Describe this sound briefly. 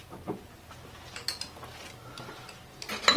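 Light clicks and clinks of a glass bottle of pepper glaze and a small glass bowl being handled on a wooden table.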